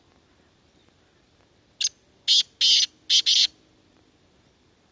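A black francolin giving its harsh call: four short notes in quick succession about two seconds in, the last two the longest.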